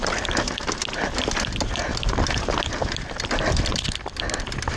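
Mountain bike rolling slowly over a loose rocky trail: stones crunching and shifting under the tyres, with many sharp clicks and knocks from rocks and the bike's parts rattling.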